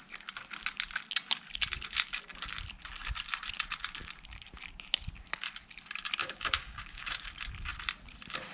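Kittens crunching dry cat kibble from a plate, heard close up: a fast, irregular stream of crisp crunching clicks.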